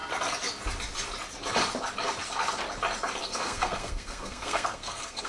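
Sparse improvised percussion: irregular clicks, scrapes and light clinks of small hard objects. The last ringing tones of struck mallet instruments fade out in the first half-second.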